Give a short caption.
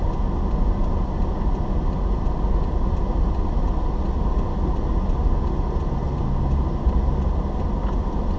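Steady low engine and road noise of a car in slow traffic, heard from inside the cabin.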